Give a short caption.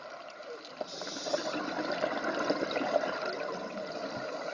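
Scuba diver breathing through a regulator.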